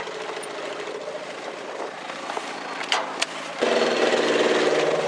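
An engine idling low and steady, with two sharp clicks a little after two and a half seconds in. Near three and a half seconds in, a much louder custom motorcycle engine comes in suddenly and idles steadily.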